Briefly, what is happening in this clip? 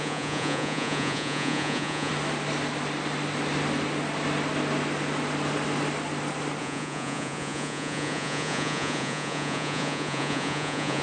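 Industrial machinery running with a steady low hum, a broad mechanical noise and a thin high whine, like electric pumps and motors on a washing line.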